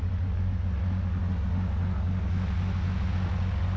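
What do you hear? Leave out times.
Single-engine high-wing jump plane's piston engine and propeller running on the ground, a loud steady low drone with a rushing hiss over it.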